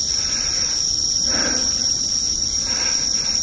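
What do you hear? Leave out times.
Crickets and other night insects trilling in a steady, high, continuous tone, faint beneath the quiet of a forest at night.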